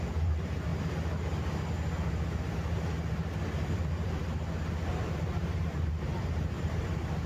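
Passenger ferry's engine running with a steady low drone, under the rushing noise of its churning propeller wake.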